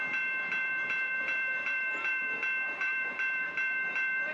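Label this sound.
crossing bell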